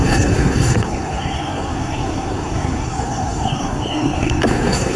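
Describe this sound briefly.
Forest ambience: a steady high-pitched insect drone.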